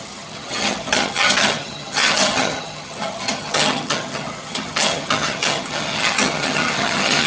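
A metal baking tray and wire rack clatter and scrape as they are slid in and out of the side grooves of a Prestige OTG oven. There are about a dozen irregular knocks, and the loudest comes near the end.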